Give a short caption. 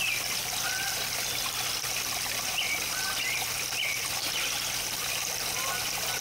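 Water trickling steadily in small garden fountains, such as a rock waterfall feature, with irregular small splashes and plinks.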